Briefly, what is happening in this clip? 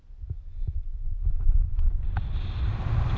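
A few light clicks and knocks.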